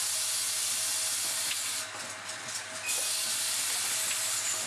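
Pneumatic automated cap-and-insert assembly machine running, with a loud steady hiss of compressed air over a low hum and a few light clicks. The highest part of the hiss drops away for about a second near the middle, then comes back.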